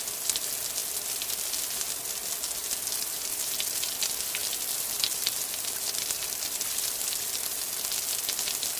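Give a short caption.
Steady rain falling: an even, dense hiss scattered with many small drop ticks.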